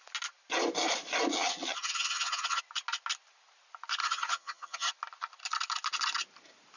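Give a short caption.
Repeated scraping strokes of a hand tool shaving chamfers along the edges of a wooden board.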